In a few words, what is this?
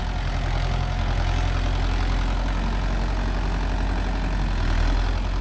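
tractor engine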